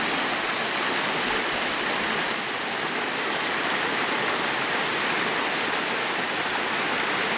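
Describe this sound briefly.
Small cascading waterfall, shallow water rushing and splashing over rock ledges into a pool: a steady, even rush whose tone shifts slightly a few times.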